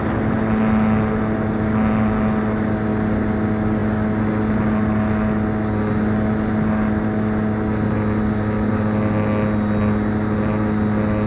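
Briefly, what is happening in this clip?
Mini Talon FPV plane's electric motor and propeller running at steady throttle, heard through the onboard camera's microphone.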